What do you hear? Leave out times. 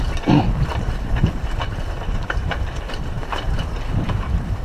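Raleigh Ascent mountain bike rolling along a dirt and gravel track: a steady low rumble of tyres on the rough surface, with frequent small clicks and rattles from the bike over bumps.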